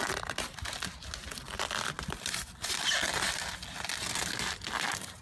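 Peelable liquid vinyl (rubber spray coating) being pulled off a car bumper by hand: the rubbery film tearing away and crinkling in irregular crackles as the loose peeled sheet is bunched up.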